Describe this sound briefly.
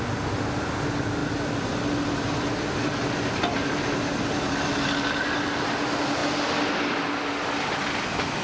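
Ex-JNR KiHa 28 and KiHa 52 diesel railcars idling with a steady engine drone.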